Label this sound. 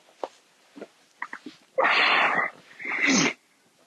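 breathing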